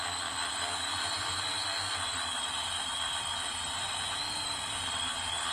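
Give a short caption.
Quadcopter's electric motors and propellers running, heard close from the drone's own onboard camera: a loud, constant whine over a rushing noise.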